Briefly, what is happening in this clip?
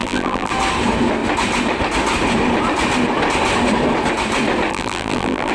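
Indian Railways LHB passenger coaches of an express train passing at speed close by. The wheels rumble steadily on the rails with rapid, continuous clicking.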